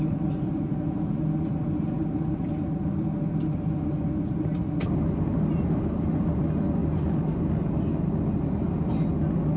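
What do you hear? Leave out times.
Steady in-flight cabin noise of a Boeing 767-300ER at cruise: the even rush of airflow and engines with a low hum.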